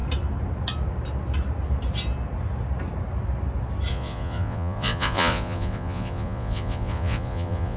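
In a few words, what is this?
scissors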